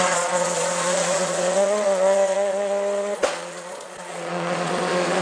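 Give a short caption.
Rally cars at speed on a tarmac stage, their engines revving high and dropping back again and again through gear changes and braking as they pass one after another.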